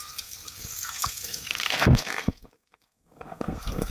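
Shallow water trickling and dripping over mossy ground, with small splashes as a catfish moves in it. A louder thump about two seconds in, then the sound drops out for under a second.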